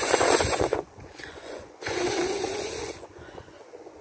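A person blowing hard puffs of breath onto a stunned bird held close, in an attempt to revive it: two rushing blows of about a second each.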